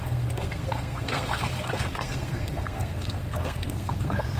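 Water splashing and lapping as long-tailed macaques swim in a pond, over a steady low rumble.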